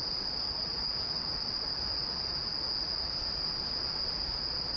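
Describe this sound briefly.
Crickets chirring in an unbroken, steady high-pitched trill.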